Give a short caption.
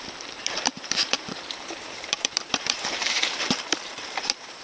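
Mountain bike rattling and clicking as it rolls over a bumpy dirt trail, with a steady hiss of tyres on soil.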